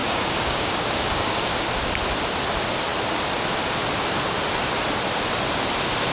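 Steady, even outdoor background hiss, with one brief faint high tick about two seconds in.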